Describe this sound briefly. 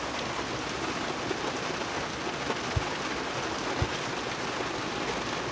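Heavy rain pouring down on a parked truck, heard from inside the cab as a steady hiss, with a few faint soft thumps.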